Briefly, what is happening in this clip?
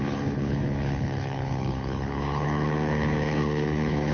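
Motorcycle engine running steadily.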